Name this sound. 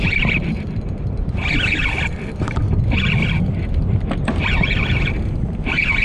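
fishing reel drag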